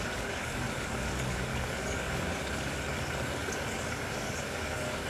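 Steady stovetop cooking noise as beef simmers in a pot on a gas stove: an even low hum with faint crackles above it.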